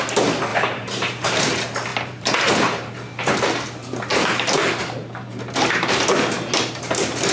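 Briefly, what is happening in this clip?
Foosball table in fast play: the ball cracking against the plastic men and the table walls while the rods slide and clunk against their stops, in rapid irregular clacks and thuds.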